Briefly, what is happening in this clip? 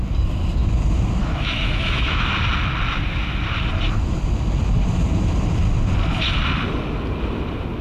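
Airflow buffeting the camera microphone of a paraglider in flight: a heavy rumbling wind noise.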